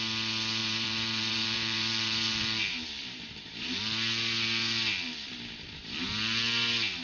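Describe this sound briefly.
Single-cylinder engine of a large RC model airplane run up on the ground: it rises from idle to high revs and holds, steps higher, drops back to idle.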